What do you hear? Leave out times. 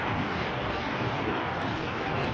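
Steady wind rush on the microphone of a motorcycle being ridden along a road, with the bike's engine and tyre noise mixed in.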